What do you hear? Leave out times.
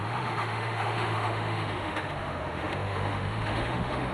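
BMS Ranch Pony 1000 side-by-side UTV's engine revving up and down as the vehicle crawls over rocks, its pitch repeatedly rising and falling.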